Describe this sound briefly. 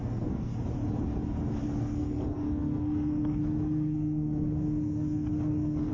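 Fishing boat's engine running steadily under way, with water rushing along the hull and wind on the microphone.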